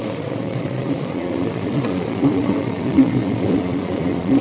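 Large commercial wet grinder running, its motor humming steadily with a few light knocks as the stone rollers turn in the steel drum, grinding soaked rice and urad dal into idli batter.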